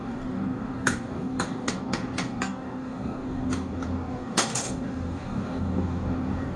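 A steady electrical hum with a string of about ten sharp, light clicks in the first five seconds; the loudest is a short cluster a little past the middle.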